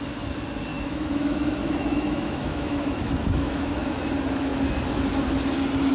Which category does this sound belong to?
Sound effects > Vehicles